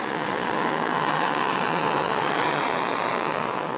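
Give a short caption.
A car driving past.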